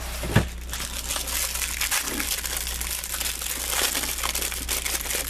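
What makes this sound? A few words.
tape runner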